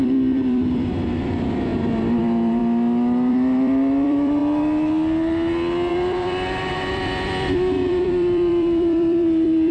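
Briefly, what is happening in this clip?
Racing motorcycle engine heard from a camera mounted on the bike, running hard at steady high revs.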